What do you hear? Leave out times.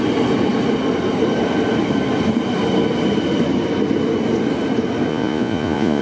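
Siemens Nexas electric suburban train pulling into the platform and slowing as its carriages pass close by, with the wheels rumbling on the rails.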